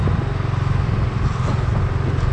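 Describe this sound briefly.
Steady low rumble of road vehicle noise.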